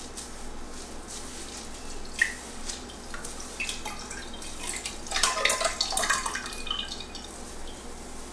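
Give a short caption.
Dye liquid dripping and trickling back into a jar as a long hank of wet wool fibre is drawn up out of the dye bath.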